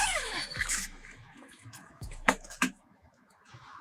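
Tent-camper entry door being unlatched and swung open: a short rush of rustling noise with a brief falling squeak at the start, then two sharp clicks about two and a half seconds in.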